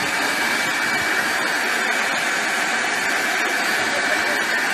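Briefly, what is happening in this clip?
Handheld blower running steadily: a constant rush of air with a thin, steady whine over it.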